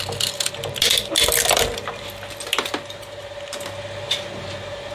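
Twin-shaft shredder's steel cutter discs grabbing and crushing a chunk of a Hot Wheels toy transport truck: a sharp clack as it drops in, then a quick run of cracks and crunches, loudest about a second in, and a few last clicks as the pieces go through. A faint steady hum from the shredder's drive runs underneath.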